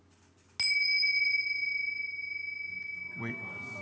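A pair of tingsha cymbals struck together once about half a second in: a bright clash, then a single clear high ring at one steady pitch that fades slowly and is still sounding at the end.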